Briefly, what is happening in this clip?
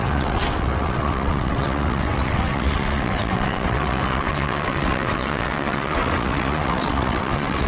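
Outdoor background.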